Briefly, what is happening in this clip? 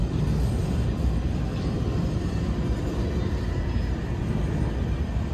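Norfolk Southern freight train's gondolas and centerbeam flatcars rolling past close by: a steady low rumble of steel wheels on the rails.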